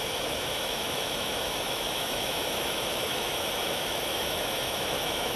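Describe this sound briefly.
Handheld blowtorch flame burning with a steady hiss as it heats a water-filled tin-can hero's engine.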